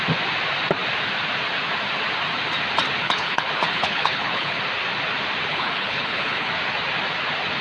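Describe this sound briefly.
Steady, loud hiss of background noise, with a few small clusters of light clicks and taps from small metal parts being handled.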